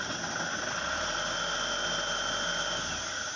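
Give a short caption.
John Deere diesel engine of an Ingersoll Rand 185 portable air compressor running steadily.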